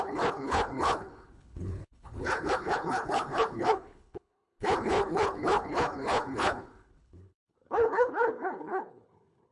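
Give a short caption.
A dog barking.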